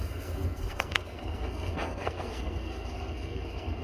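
Subaru WRX STI's turbocharged flat-four idling with a steady low rumble, with the car's air conditioning on. Two sharp clicks about a second in.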